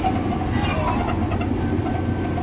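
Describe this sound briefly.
Concrete mixer truck's diesel engine running steadily on the road.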